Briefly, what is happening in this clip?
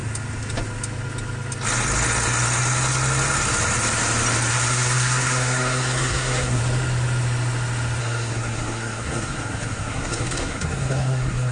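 Six-cylinder diesel engine of a 1984 Bedford 10-ton truck running steadily, heard from inside the cab, its low drone wavering slightly in pitch. Cab hiss and rattle come and go over it.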